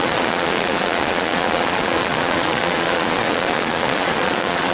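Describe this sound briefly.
Steady, even rushing noise, the ambience of a large hall, with no distinct events.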